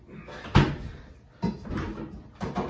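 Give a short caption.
A few knocks and clunks of someone moving about and handling household things.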